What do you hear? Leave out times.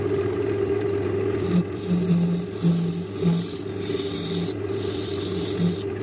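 First a few light knocks and handling clicks.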